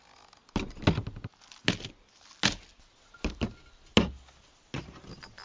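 Gear being set down one piece after another on a plastic folding table: a big-bore air rifle, boxes of shotgun shells and an air tank. About seven sharp thunks and knocks over some four seconds.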